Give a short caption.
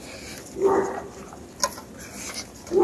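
Alabai puppies eating from metal bowls.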